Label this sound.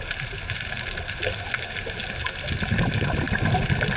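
scuba bubbles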